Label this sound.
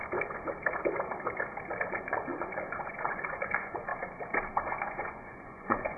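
water tap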